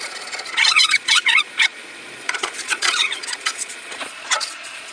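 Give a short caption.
A metal hand tool clinking, tapping and scraping against the sheet metal of a gas furnace's burner compartment while screws are loosened to remove the igniter bracket: irregular light clicks and scrapes.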